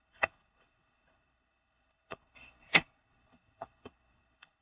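Bottom cover of a Dell Inspiron P125G laptop being pried off, its retaining clips snapping loose in about half a dozen sharp clicks. The loudest comes about three seconds in.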